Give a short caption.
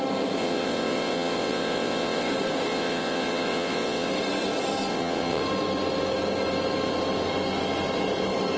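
Techno 5x12 CNC router running, its 10 HP spindle and 25 HP vacuum blower giving a loud, steady whine of several tones over a rushing noise as the brush-skirted head moves across the table.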